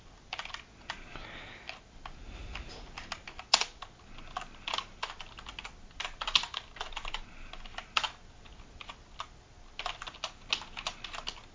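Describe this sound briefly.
Computer keyboard being typed on: irregular runs of quick keystroke clicks with short pauses between them.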